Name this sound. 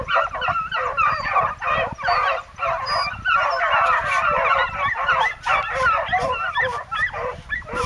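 beagle pack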